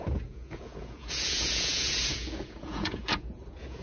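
A loud hiss lasting about a second, then two sharp clicks in quick succession.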